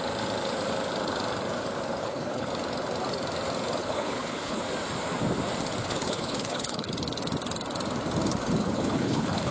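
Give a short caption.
Small engine of a wooden outrigger fishing boat running steadily as it motors across choppy water, its faint tone drifting slightly lower, over a constant rush of water.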